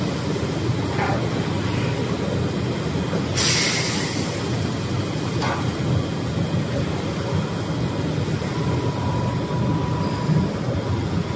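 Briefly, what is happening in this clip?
Steady hum of tape-slitting workshop machinery.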